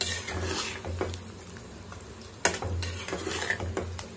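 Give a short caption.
Spatula stirring chicken in a thick yogurt masala in a nonstick pan, with irregular scrapes and knocks against the pan and sizzling from the low flame underneath.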